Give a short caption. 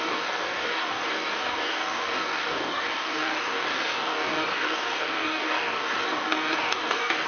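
Ron Popeil electric pasta maker running steadily, its motor turning the mixing paddle through the flour at the mixing stage, while the egg, oil and water are being added.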